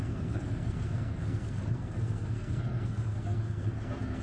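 Casey Jr. Circus Train running along its track: a steady low rumble.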